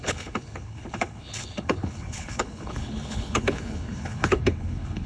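Irregular light clicks and knocks, about two or three a second, over a low steady hum.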